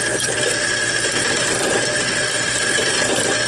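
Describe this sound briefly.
Drill press running with a twist drill bit cutting through aluminum extrusion: a steady motor hum and a high whine, with a rougher cutting sound as the bit bites.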